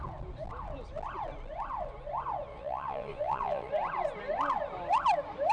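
Ambulance siren wailing in a fast up-and-down yelp, about two sweeps a second, growing louder as it closes in, over the dashcam car's road noise. Near the end, a sudden loud crash of a collision cuts in.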